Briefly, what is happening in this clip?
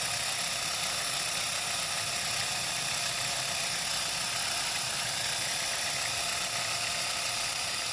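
Small DC electric motor running steadily, driving a homemade miniature concrete pump, with a steady high-pitched whine.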